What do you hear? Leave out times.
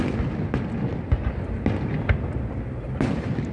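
Aerial fireworks display.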